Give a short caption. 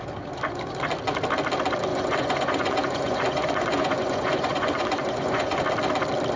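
Janome MC9000 computerized sewing machine stitching a decorative stitch, with bobbin work in heavy silver thread.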